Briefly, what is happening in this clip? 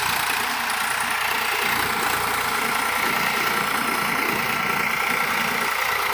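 Diesel farm tractor running steadily under load as it drives a rotavator on cage wheels through a waterlogged field, churning green-manure dhaincha into the mud.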